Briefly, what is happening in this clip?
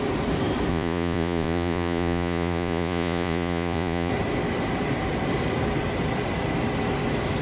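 Newag Griffin electric locomotive standing at the platform, its blowers and electrical equipment running with a steady hum and a few steady whining tones.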